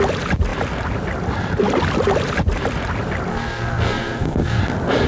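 Steady rushing noise of river water with a few faint splashes, and one sharp click about four seconds in.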